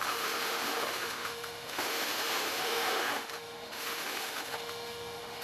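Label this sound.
vacuum cleaner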